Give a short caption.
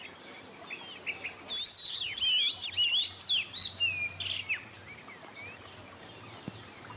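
Oriental magpie-robin singing.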